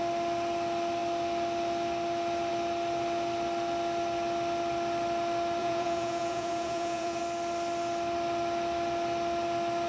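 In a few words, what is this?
belt sander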